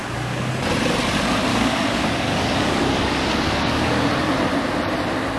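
Street traffic: a car driving by, a steady engine and tyre noise that grows louder about half a second in.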